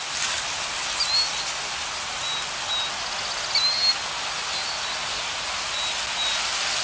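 Steady hiss, like rain or wind ambience, with a few brief high bird-like chirps about half a second in and again near three and a half seconds in.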